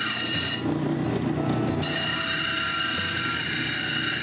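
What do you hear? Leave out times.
A faceting machine's motor runs with a steady whine made of several fixed high tones over a hum.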